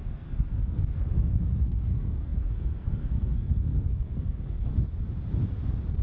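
Strong wind buffeting the camera microphone: a loud, gusting rumble.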